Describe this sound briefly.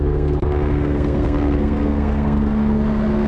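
Helicopter flying low overhead, its rotor and engine drone loud and steady.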